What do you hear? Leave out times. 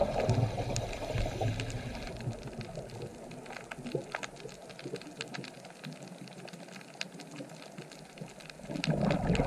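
Underwater water noise with bubbling and rushing.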